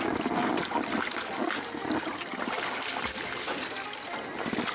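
Lake water splashing and sloshing around a swimmer in an inflatable ring beside a boat's hull, with a few sharper splashes, the loudest about one and a half seconds in.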